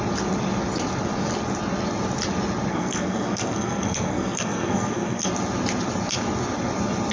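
Eating pork sisig and rice by hand: about a dozen short, sharp, wet clicks and squishes of chewing and mouth sounds, loudest around the middle, over a steady background hiss.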